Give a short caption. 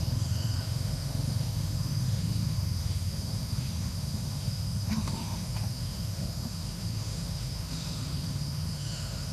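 A steady, high-pitched insect drone, with a low rumble underneath and a few faint clicks.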